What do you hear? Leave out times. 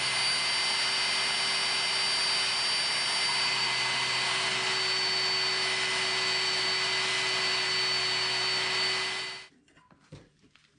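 Handheld belt sander, mounted upside down in a stand, running steadily with a whine while a piece of saw-blade steel is ground against the belt, throwing sparks.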